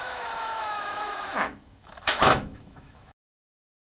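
Power drill driving a screw up through the sled base into a solid-wood fence, its motor whine sinking slowly in pitch as it slows under the load of the screw. The drill stops about one and a half seconds in, followed by two short knocks, the second one louder, and the sound then cuts off.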